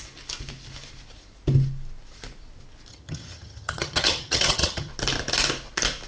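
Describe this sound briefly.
A deck of oracle cards being shuffled by hand: irregular bursts of crisp card-on-card rustling and flicking, with a few dull thumps.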